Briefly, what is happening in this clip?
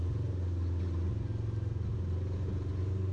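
Engine running steadily at constant speed, a low, even hum with no change in pitch.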